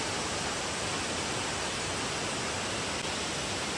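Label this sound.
waterfall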